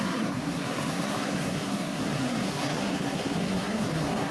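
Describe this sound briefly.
Heavy shorebreak waves crashing and whitewater rushing up the sand, with wind buffeting the microphone.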